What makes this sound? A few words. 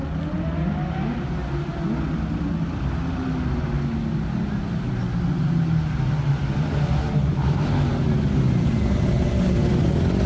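traffic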